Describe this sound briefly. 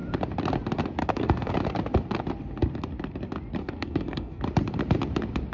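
Aerial fireworks going off in rapid succession: a dense run of sharp bangs and crackles with no break.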